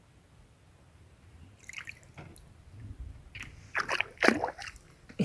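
Sea water splashing and dripping in a few short, irregular bursts, starting about two seconds in, with the loudest splashes in the second half.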